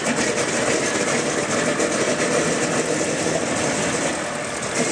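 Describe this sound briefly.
A B-17G Flying Fortress's Wright R-1820 Cyclone radial engine starting.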